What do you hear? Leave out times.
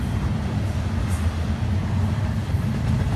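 Florida East Coast Railway intermodal freight cars, double-stack container cars and trailer cars, rolling past: a steady, loud rumble of steel wheels on rail.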